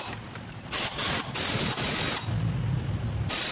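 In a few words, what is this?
air ratchet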